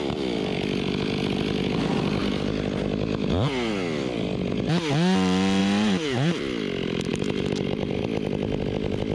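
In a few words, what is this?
chainsaw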